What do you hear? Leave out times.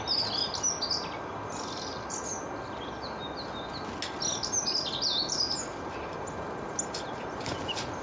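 Small garden songbirds singing.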